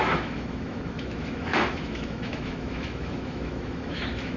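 Two sharp metal clanks as hot baking sheets and the oven are handled on a range top: one right at the start and a louder one nearly two seconds in, over a steady low hum.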